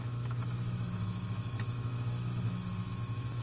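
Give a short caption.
Wet tile saw running steadily, its water-cooled blade spinning free with no stone in the cut: a steady motor hum, with a few faint ticks.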